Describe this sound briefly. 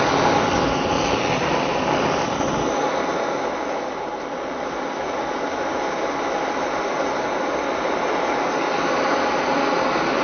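Handheld gas brazing torch burning with a steady hiss as its flame heats metal strips for hard soldering.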